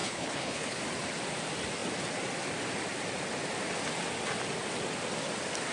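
Steady rushing of a mountain stream, with water running down the slope and across the road.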